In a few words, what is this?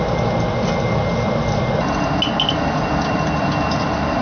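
food preparation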